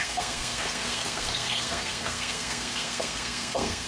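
Onion, shallot and pepper frying in oil in a frying pan, a steady sizzle, with a spatula clicking against the pan a few times, sharpest right at the start and again near the end.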